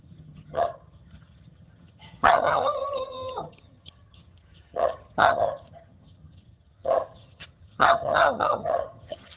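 Small black-and-tan dog barking in separate sharp barks every second or two. About two and a half seconds in comes one longer bark, drawn out for about a second and falling in pitch. Near the end there is a quick string of barks.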